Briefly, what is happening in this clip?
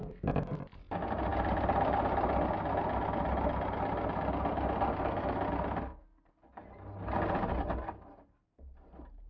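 Electric sewing machine stitching hook-and-loop tape onto rubberised fabric.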